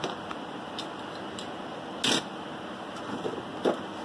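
Two sharp clicks of toy cars being handled against a wooden shelf, the louder about two seconds in and a smaller one near the end, with faint ticks between.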